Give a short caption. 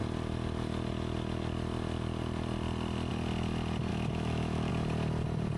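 Small motorcycle engine running under way with several people aboard.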